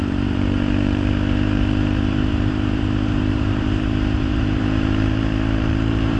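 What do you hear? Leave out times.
An engine or motor running steadily with a low, pitched hum.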